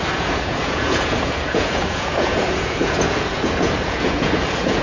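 Covered gondola cars of a freight train rolling past: a steady rumble of steel wheels on the rails. From about a second in come irregular clicks and knocks, roughly three a second, as the wheels cross the rail joints.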